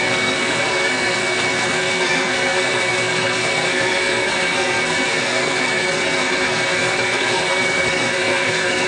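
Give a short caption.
Table saw running with a steady whine as its blade rips a long oak board lengthwise.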